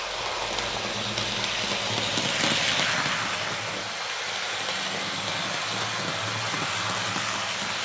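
Märklin H0 model MaK diesel locomotive running along the track: a steady engine-like drone over rolling noise, a little louder about three seconds in.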